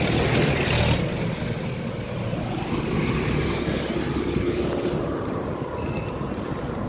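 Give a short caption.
Wind rushing over the microphone of a moving bicycle, mixed with the running engines of road traffic: cars, a truck and motorcycles.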